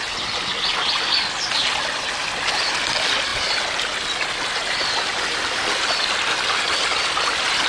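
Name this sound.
stream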